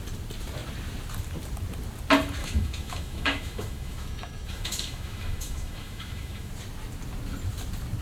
Quiet sounds, Den Haag, Nederland - Quiet sounds in the library
Quiet sounds in the reading room of the Central Library in The Hague.
Binaural recording.